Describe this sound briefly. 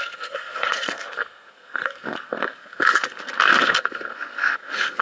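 Close handling noise.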